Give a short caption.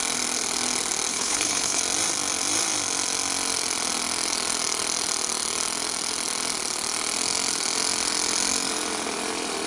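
Toyan single-cylinder overhead-cam four-stroke model engine in an RC car.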